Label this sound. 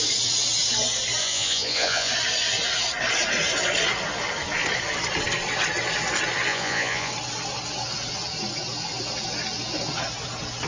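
running water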